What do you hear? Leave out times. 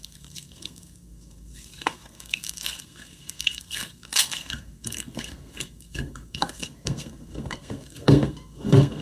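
Glossy slime being kneaded, pressed and stretched by hand, giving irregular sticky clicks, pops and crackles.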